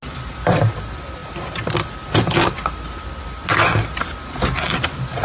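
Foil lid being peeled off a plastic yogurt cup: short crinkling rustles and a few sharp clicks and taps as the cup is handled, starting after a brief silence, the loudest about three and a half seconds in.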